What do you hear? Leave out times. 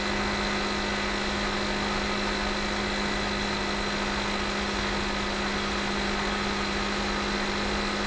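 Honda CRF250 Rally's single-cylinder engine running at steady, unchanging revs, over a low rush of wind and road noise.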